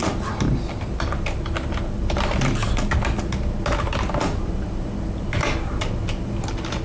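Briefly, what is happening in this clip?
Computer keyboard being typed on: keys clicking in short irregular bursts.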